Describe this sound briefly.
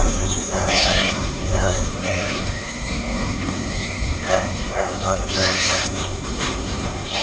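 Kittens mewing faintly.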